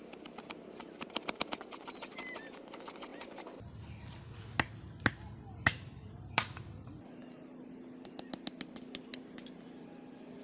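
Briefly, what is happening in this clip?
Curved sickle blade chopping and shaving bamboo.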